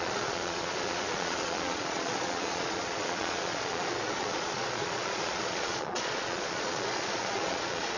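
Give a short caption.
Gravity-feed paint spray gun hissing steadily as compressed air atomises clear coat onto a plastic bumper.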